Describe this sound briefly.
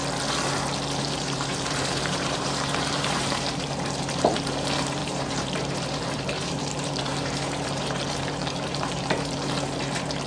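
Pot of sweet potato leaf stew in palm oil and peanut sauce cooking on the stove, a steady sizzling hiss broken by a few sharp pops. A low steady hum runs underneath.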